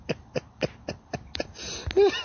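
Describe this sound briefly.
A man's breathy laughter.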